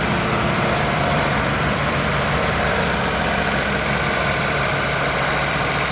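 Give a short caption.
Caterpillar 3208 V8 diesel engine of a White Field Boss 4-150 articulated tractor running steadily as the tractor drives slowly.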